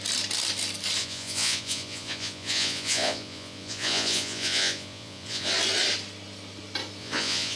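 Bread knife sawing through the crusty crust of a sourdough loaf on a wooden board: uneven scratchy strokes roughly once a second, with a sharp click near the end, over a faint steady hum.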